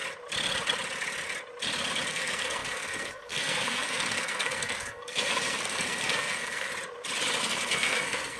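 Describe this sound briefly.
Wood lathe running with a steady motor hum while a hand-held turning tool cuts into a spinning wooden blank, a rough scraping hiss as shavings are thrown off.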